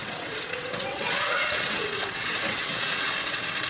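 Onion paste sizzling in hot oil in a non-stick pot as it is stirred with a silicone spatula, the water in the paste frying off. The sizzle grows louder about a second in.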